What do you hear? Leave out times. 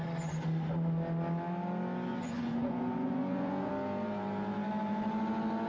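Old Lada's engine running hard at high revs at motorway speed, heard from inside its cabin over road and wind noise.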